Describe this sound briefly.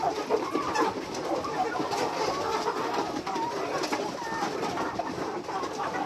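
A large flock of young chickens calling all at once: a dense, steady mass of overlapping chirps and calls.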